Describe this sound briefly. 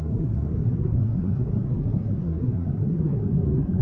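Steady cabin noise of a Boeing 787-9 airliner in flight: the low, even rumble of airflow and engines heard from inside the passenger cabin.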